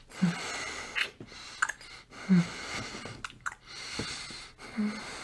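A man kissing close to the microphone: soft wet lip smacks, short low hums and breathy exhales, repeating every second or so.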